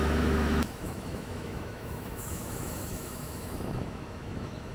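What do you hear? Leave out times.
Diesel-hauled passenger train.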